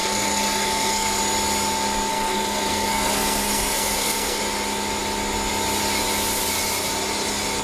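Pressure washer running and spraying through a Harbor Freight foam cannon with its knob set a quarter turn from tight for thicker foam: a steady motor whine over the hiss of the spray.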